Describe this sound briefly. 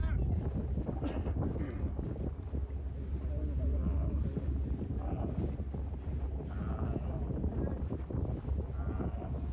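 Wind buffeting the microphone aboard a boat on choppy water, a steady low rumble with water washing and slapping irregularly. Faint voices come through now and then.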